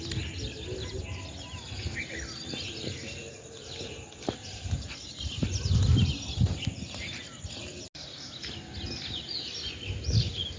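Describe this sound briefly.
Small birds chirping and twittering all around in the open air.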